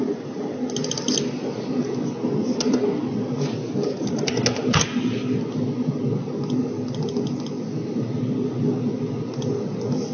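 Computer keyboard typing in short bursts of key clicks, with one loud sharp click about four and a half seconds in, over a steady low hum.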